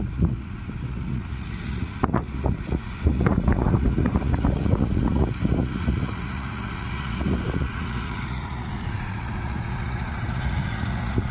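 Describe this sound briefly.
Tractor's diesel engine running steadily under load while pulling a stubble cultivator, growing louder as it comes closer.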